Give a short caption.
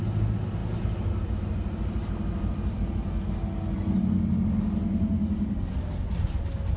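Interior sound of a Volvo B5RLEH hybrid bus on the move, its 4.8-litre diesel and integrated starter-alternator motor driving through an I-Shift gearbox: a steady low drivetrain hum with whines that rise and fall as the bus speeds up and slows. A few sharp clicks and rattles come through from the cabin.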